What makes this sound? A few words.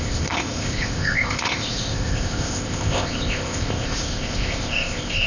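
dough mixing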